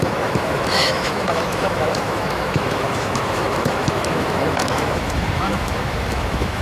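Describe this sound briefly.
Footballs being kicked and caught in a training drill.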